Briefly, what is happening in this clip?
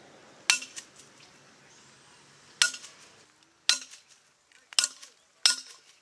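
Steel striking steel.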